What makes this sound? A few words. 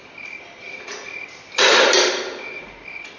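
cricket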